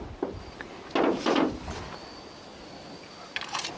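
A few short clicks and knocks from a pistol and its magazine being handled, with two louder clacks a little over a second in.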